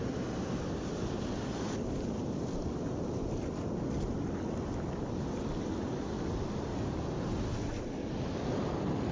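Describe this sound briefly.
Wind buffeting the microphone over the steady wash of surf on the beach.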